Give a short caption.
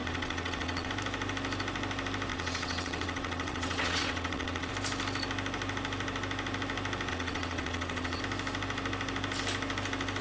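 Film projector running: a steady mechanical hum at one unchanging pitch, with a few faint clicks.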